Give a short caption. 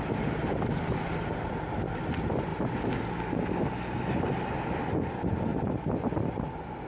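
A road vehicle driving, heard from on board, a steady road-and-engine noise with frequent short knocks and rattles from the rough mountain road.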